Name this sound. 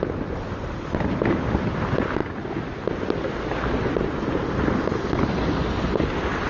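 fireworks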